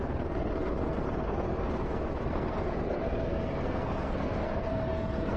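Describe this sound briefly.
Helicopter engine and rotor noise, loud and steady.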